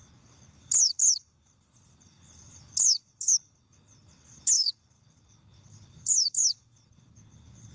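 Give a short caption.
White-eye (pleci buxtoni) giving its double call.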